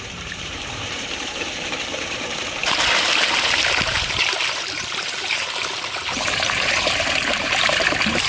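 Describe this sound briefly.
Water pouring from a pipe into a large steel pot of mangoes and splashing as the fruit is washed by hand.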